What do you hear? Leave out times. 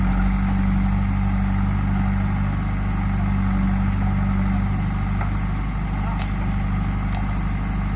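Backhoe loader's diesel engine running steadily as the machine works.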